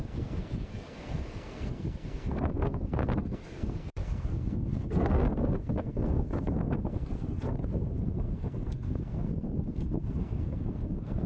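Wind buffeting the microphone: a loud, low rumble that surges and eases in gusts, with a momentary dropout about four seconds in.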